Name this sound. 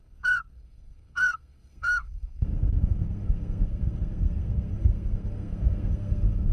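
duck whistle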